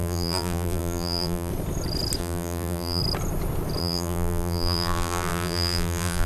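A short, high chirp from a small animal, repeating at an even pace a little more than once a second, over a steady low rumble with a few faint clicks.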